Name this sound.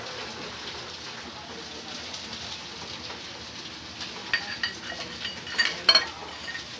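spoon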